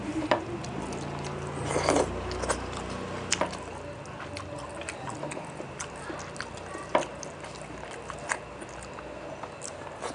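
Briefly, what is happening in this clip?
Fingers mashing and mixing cooked rice with curry on a plate, making soft wet squishing with scattered sharp clicks.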